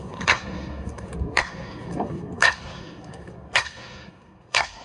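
Five sharp blows about a second apart, felling wedges being hammered into the back cut of a leaning fir tree.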